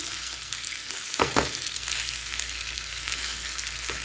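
Macaroni and vegetables sizzling in a frying pan while being stirred with a spatula: a steady frying hiss. There are two quick knocks about one and a half seconds in, and another near the end.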